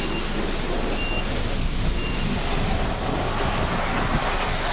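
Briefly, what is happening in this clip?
High-pressure water spray from a pressure-wash wand hissing steadily as it blasts the underside of a car's hood.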